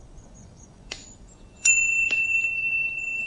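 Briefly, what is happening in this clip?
Small birds chirping in the background throughout, with a single bright ringing ding.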